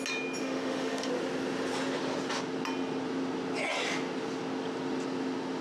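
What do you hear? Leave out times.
Stainless-steel ladle clinking and scraping against a steel pot and a mesh strainer as sauce and shrimp are scooped.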